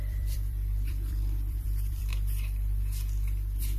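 A few faint ticks and light rustles from waxed polyester macramé cords being handled by fingers, over a steady low hum.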